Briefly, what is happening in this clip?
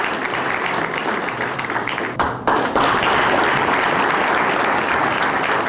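Audience applauding steadily.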